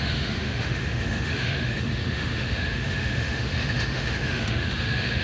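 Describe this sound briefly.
Electric spice grinder's motor whirring steadily as it grinds seasoning, a slightly wavering high whine over a low hum.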